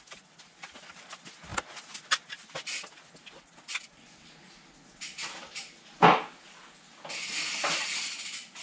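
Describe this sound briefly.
Scattered knocks and clicks of wooden boards and a mountain bike being handled and set into a homemade wooden manual-practice stand.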